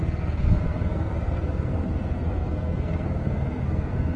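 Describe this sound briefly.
Motorcycle engine running at road speed with wind and road noise.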